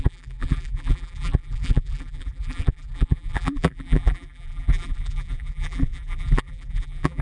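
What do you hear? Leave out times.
A dog bounding through deep snow, heard through a camera strapped to its back.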